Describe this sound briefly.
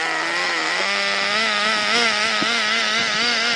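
Redcat Shockwave nitro RC buggy's small glow-fuel engine running, its pitch rising and falling with the throttle.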